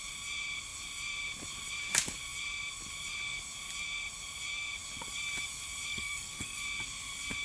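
Steady pulsing chorus of insects, with one sharp click about two seconds in and a few soft knocks later as a machete works the soil.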